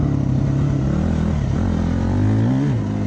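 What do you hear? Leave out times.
Enduro dirt bike engine running hard under the rider, its pitch rising and falling over and over as the throttle is opened and closed.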